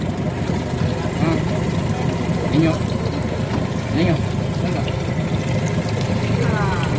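Motorboat engine idling steadily, a low even hum under scattered voices.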